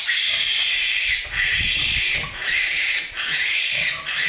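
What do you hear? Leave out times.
Young piglet squealing over and over in loud, high-pitched cries while held and restrained for handling.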